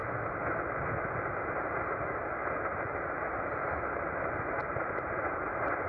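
Tecsun PL-990x shortwave receiver's speaker giving a steady, dull hiss of band noise in upper-sideband mode while it is tuned across the 20 m amateur band, with no station coming through. A few faint ticks sound over it.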